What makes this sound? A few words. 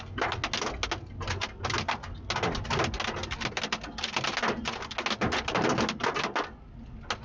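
rain on vehicle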